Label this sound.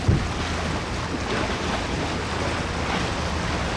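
wind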